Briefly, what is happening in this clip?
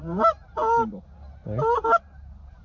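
Canada goose calls blown by hunters: short honks and clucks that start low and rise, in quick runs of two to six notes with pauses between the runs.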